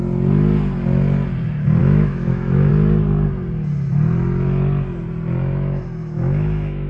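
Off-road side-by-side's engine revving up and down as it drives over soft sand dunes, its pitch rising and falling every second or so.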